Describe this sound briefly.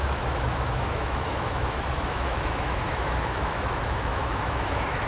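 Pine forest ambience.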